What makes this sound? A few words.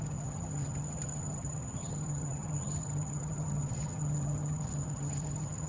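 insects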